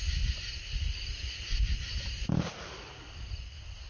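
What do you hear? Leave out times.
A 200-gram consumer firework cake firing its shots: about a dozen sharp reports at uneven intervals.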